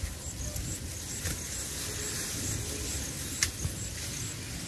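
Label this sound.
insect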